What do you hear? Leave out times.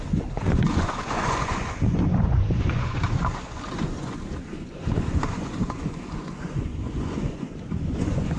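Skis running through deep powder snow, the hiss of snow and wind on the microphone rising and falling in irregular surges, with a few sharp clicks along the way.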